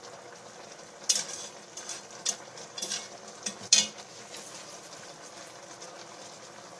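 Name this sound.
spoon on pot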